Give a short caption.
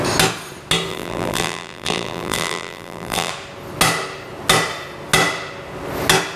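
Hammer blows on the driver bar of a cam bearing installation tool, driving a cam bearing into its bore in an engine block.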